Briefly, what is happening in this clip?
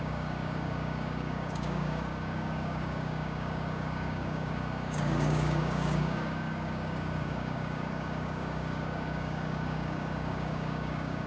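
Engine-driven welder running steadily while the drip-line felt bracket is welded onto the steel head frame of a Wood-Mizer LT15 Wide sawmill.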